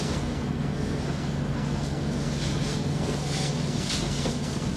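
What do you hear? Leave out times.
Thai diesel railcar express running at speed: a steady engine drone whose pitch slides down and up a few times.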